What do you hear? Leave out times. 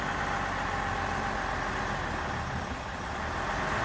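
Heavy diesel truck engine running steadily.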